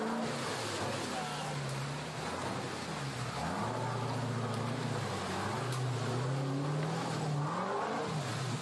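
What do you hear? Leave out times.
A motor vehicle's engine revving hard under load, its pitch climbing and dropping again and again.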